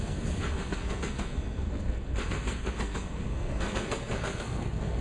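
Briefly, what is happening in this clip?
Freight cars rolling past close by: a steady low rumble of steel wheels on rail, broken by frequent sharp, irregular clacks and bangs from the wheels and couplers.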